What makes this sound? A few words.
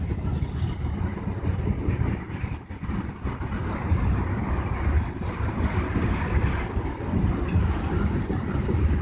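freight train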